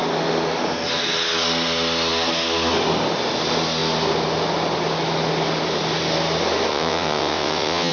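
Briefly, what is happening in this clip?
Handheld power cutter sawing through the sheet-metal roof of a Chevrolet Silverado single-cab truck, cutting the opening for a sunroof. A steady whine with a rough cutting noise over it, its pitch shifting several times.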